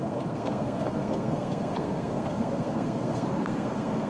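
Honda Civic VII's 1.3-litre LDA engine idling steadily, heard from inside the cabin, with a few faint irregular ticks over it.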